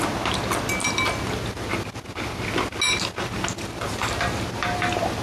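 Metal fork clinking and scraping against a ceramic bowl of noodles while eating, with a louder ringing clink about two and a half seconds in and faint chewing between.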